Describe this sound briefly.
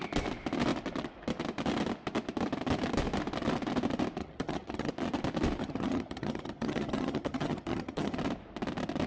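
A loud fireworks barrage.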